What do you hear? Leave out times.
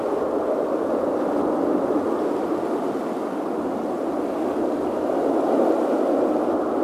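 Boeing 737-800 airliner's CFM56 jet engines running with a steady rushing drone.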